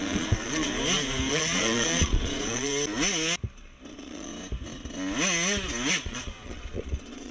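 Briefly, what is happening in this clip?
Dirt bike engine heard from the rider's seat, revving up and down through the gears over a bumpy trail.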